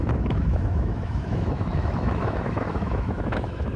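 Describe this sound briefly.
Homemade karakat's Lifan 24 hp petrol engine running as the buggy drives over a rutted dirt track, mixed with heavy wind noise on the microphone and a few short knocks.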